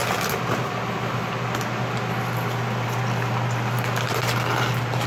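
Corn chips crunching as they are chewed, in short crisp bursts, with a rustle of the chip bag about four seconds in as a hand reaches in. A steady low hum runs underneath.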